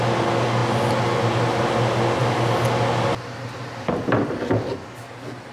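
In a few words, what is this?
power tool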